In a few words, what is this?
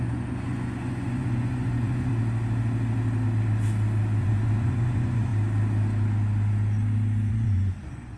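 truck engine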